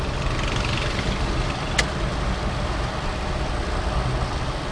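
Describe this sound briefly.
Suzuki Carry Futura 1.0-litre engine and road noise as the pickup cruises, a steady low drone.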